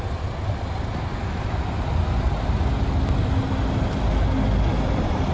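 Low, steady vehicle rumble, heaviest in the bass, with a faint steady hum joining about halfway through.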